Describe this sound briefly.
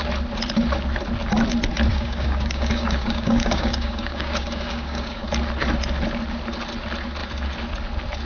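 Mountain bike climbing a rocky gravel road: tyres crunching over stones.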